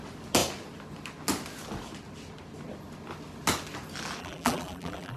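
Sharp smacks of boxing-glove punches meeting a partner's catching and parrying hands. There are five hits roughly a second apart, with a longer gap in the middle.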